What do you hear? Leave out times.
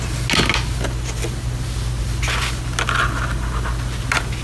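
Hands handling card stock.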